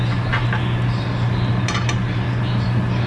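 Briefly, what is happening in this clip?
Toast frying in butter in a skillet, sizzling, with a few sharp clinks of a metal fork against the pan. A steady low hum runs underneath.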